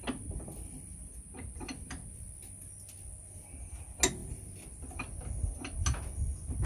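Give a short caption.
Irregular metallic clinks and knocks from a steel rod and a blacksmith's leg vise as the vise handle is worked and the rod shifts in the jaws.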